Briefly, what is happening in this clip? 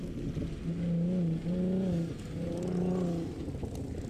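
Motorcycle and car engines revving as they ride past, the pitch rising and falling with the throttle.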